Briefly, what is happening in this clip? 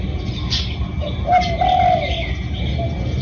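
Spotted dove cooing.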